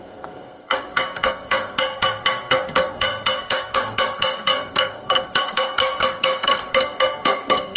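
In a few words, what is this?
chipping hammer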